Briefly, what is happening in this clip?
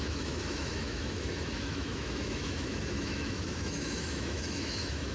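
A train rolling steadily past for the whole stretch, its wheels rumbling on the rails, with short high wheel squeals now and then.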